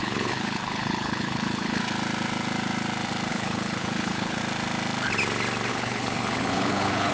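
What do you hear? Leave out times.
Wolf Garten ride-on mower's small engine running steadily as the mower drives across grass.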